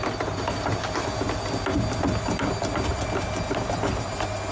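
Phillips screwdriver turning a screw loose in a washing machine's plastic control-panel housing: a run of small, irregular clicks and ticks as the screw gives.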